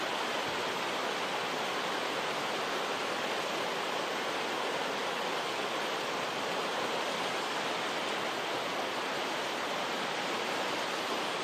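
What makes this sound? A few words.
stream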